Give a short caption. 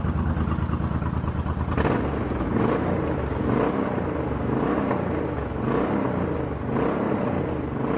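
2000 Suzuki VL1500 Intruder's liquid-cooled V-twin idling steadily.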